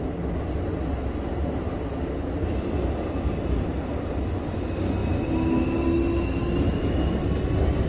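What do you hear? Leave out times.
Cabin running sound of a Keikyu 1000 series train with Toshiba IGBT-VVVF control and permanent-magnet synchronous motors: a steady wheel-and-rail rumble.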